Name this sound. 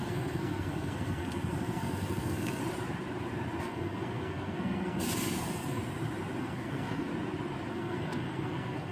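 bus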